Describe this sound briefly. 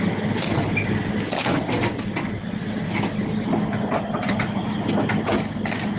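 Hydraulic excavator's diesel engine running steadily under load as its bucket pushes against a tree trunk, with several sharp cracks and knocks.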